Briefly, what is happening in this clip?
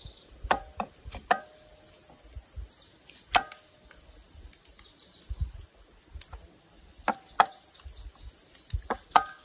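Sharp metallic clinks with a brief ring, about eight over the stretch, as raw lake trout fillets are laid into a small frying pan sitting on a cast-iron fire grate. A songbird sings rapid high trills several times, one of them long, over a low rumble.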